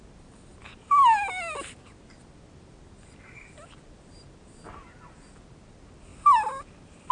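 Pomchi (Pomeranian–Chihuahua mix) dog whining: one long cry falling in pitch about half a second in, then three short falling whines near the end. Begging whines for food held up above him, given instead of the bark he is being asked for.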